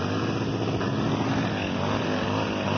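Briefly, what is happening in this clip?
Motorcycle engines revved again and again, the pitch rising and falling over a steady running note.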